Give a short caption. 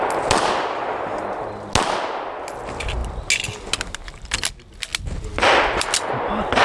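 STI Trojan 1911-style pistol fired in a fast string of doubles and singles, each shot trailing off in echo.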